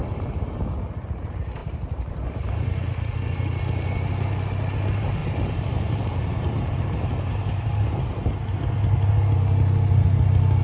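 An engine running with a steady low drone that comes in about two and a half seconds in and grows louder toward the end.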